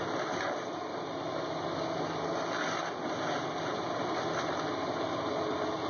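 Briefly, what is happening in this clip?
Caterpillar tracked excavator's diesel engine running steadily under load as its bucket tears into a house, with wood cracking and debris crashing down at irregular moments.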